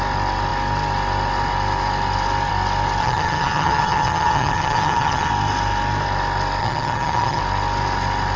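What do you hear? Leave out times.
1948 Evinrude Sportsman 1.5 hp two-stroke outboard motor running steadily under way with a steady hum.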